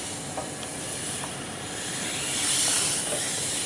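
Steady hissing whir of a musculoskeletal humanoid robot's tendon actuators as it moves its arms and torso, swelling about three seconds in, with a few faint small ticks.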